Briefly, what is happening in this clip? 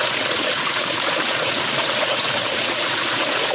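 Small river cascade pouring over boulders into a pool: a steady, unbroken rush of water.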